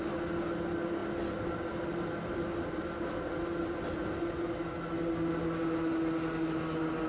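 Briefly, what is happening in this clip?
Hakone Tozan Railway Moha 1-type electric car's nose-suspended (tsurikake) traction motors and gears whining steadily under way downhill, heard from inside the car over the rumble of the running gear.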